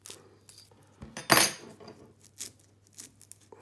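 Hands handling braided rope and a metal splicing fid: scattered rustles and clicks, with one loud, short metallic clatter about one and a half seconds in.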